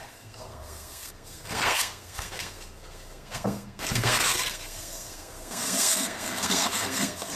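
Printer parts being lifted out of foam packing in a cardboard box: foam and cardboard rubbing and scraping in a few brief bursts, loudest a little over three and a half seconds in, with a quieter low rumbling of handling near the end.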